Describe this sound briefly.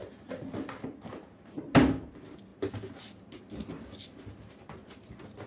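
Cardboard boxes being handled.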